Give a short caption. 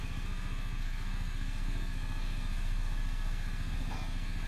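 Yamaha Cygnus scooter's single-cylinder engine idling steadily while stopped.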